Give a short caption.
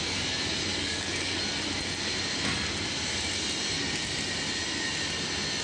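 Electric arc welding on steel plate.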